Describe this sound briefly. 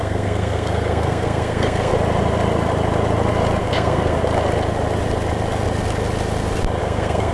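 Motorcycle engine running steadily under way.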